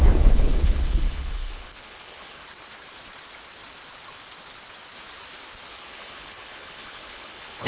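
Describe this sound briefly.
Thunder over steady rain.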